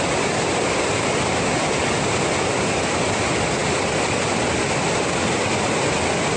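Fast river rushing over rocky rapids, a steady white-water rush that cuts off abruptly near the end.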